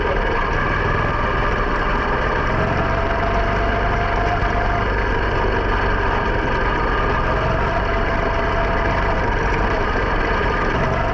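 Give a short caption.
Small open-wheel race car's engine running steadily under way, picked up by a microphone mounted on the car, with a short rising tone a few times.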